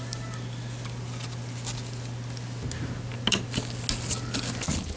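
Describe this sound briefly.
A thin metal tool scraping and prying at a die-cast toy car body and its plastic base, giving scattered small clicks and scrapes.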